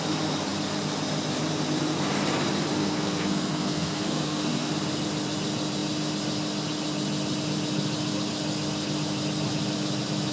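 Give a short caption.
Petrol pump dispenser running steadily as fuel flows through the nozzle into the car, a constant mechanical hum with a few low steady tones.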